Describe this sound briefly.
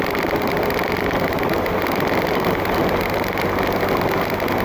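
A vehicle crawls over a rough dirt and gravel track, heard from inside the cabin. The engine runs low under a constant crackle of tyres on loose stones.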